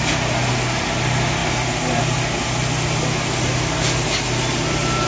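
Steady steam hiss with a low hum from the cab of steam locomotive Reading 2102 under steam, by its backhead.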